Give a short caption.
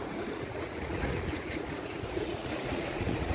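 Sea waves washing against a rocky shore, a steady wash of surf with wind rumbling on the microphone.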